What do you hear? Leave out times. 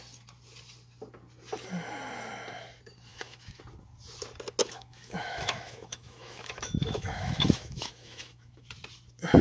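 Handling noise of hands working in an engine bay while a serpentine belt is routed over its pulleys: scattered rustles, scrapes and clicks.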